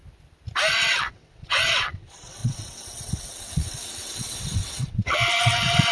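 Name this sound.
RC excavator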